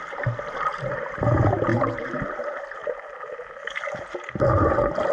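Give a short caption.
Muffled underwater sound picked up by a submerged camera: water gurgling and bubbling, with irregular knocks and low thumps as the snorkeler stirs up the sandy, seagrass-covered bottom.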